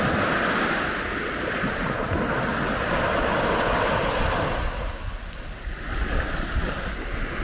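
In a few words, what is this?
sea waves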